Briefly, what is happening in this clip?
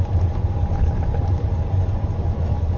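Wind rumble on the microphone of a camera moving at cycling speed, over the rolling noise of bicycle tyres on asphalt, with a faint steady whine.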